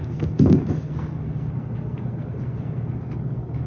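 Dog toys being rummaged in a metal bin, with a few knocks and rattles in the first second, then a steady low hum and faint scattered ticks.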